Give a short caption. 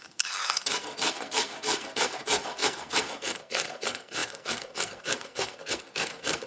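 Vegetable peeler scraping along a carrot in short strokes.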